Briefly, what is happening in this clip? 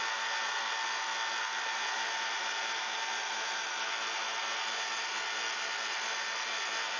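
Golf-club ferrule-finishing machinery, a belt sander and turning machine, running steadily. It makes a constant motor whine with several held tones over an even hiss, with no change in load.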